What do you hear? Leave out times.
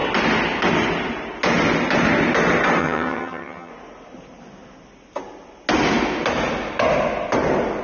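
Hammer blows struck through a wooden block onto the sheet steel of a damaged truck cab that is held under chain pull on a straightening bench, with the cab ringing after each blow. The blows come in quick irregular runs.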